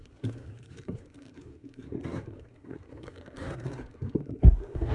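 Clear plastic wrapping crinkling and tearing as a plush toy is handled and pulled from its bag, with a couple of louder bumps near the end.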